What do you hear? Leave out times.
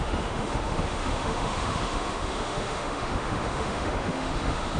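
Inline-four sport motorcycle riding at speed, recorded on board: a steady rush of wind and road noise, with the engine note faintly rising and falling as the rider works the throttle through the bends.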